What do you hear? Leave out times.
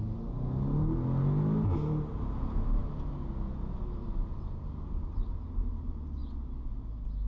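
Audi S3 Sportback's turbocharged four-cylinder engine heard from inside the cabin, pulling through town.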